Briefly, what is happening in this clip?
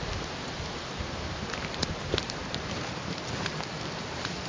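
Wood campfire crackling, with sharp pops scattered irregularly over a steady hiss.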